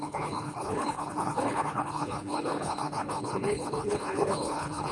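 Cotton bud rubbed quickly back and forth over pencil shading on paper, blending the graphite: a rapid, even scratchy rubbing of many short strokes.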